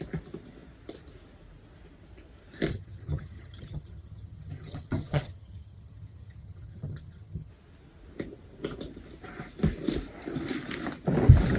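Handling noise: scattered soft rustles and clicks as backpack straps are fitted to a diaper bag, with a low thump near the end as the bag is lifted.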